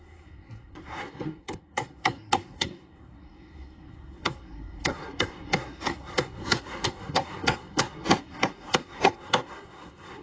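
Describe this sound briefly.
Claw hammer driving a nail into a pine board: a few scattered blows.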